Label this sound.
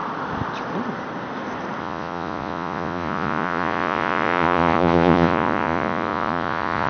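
diesel locomotive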